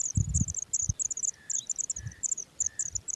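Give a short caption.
Pipit nestlings begging at the nest.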